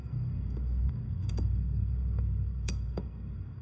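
A hand screwdriver driving the cover screws into a rebuilt chainsaw carburetor: a scattering of small, sharp metal clicks over a low rumble.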